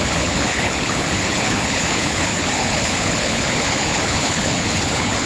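Waterfall and whitewater rapids rushing steadily, a dense unbroken noise of falling and churning water.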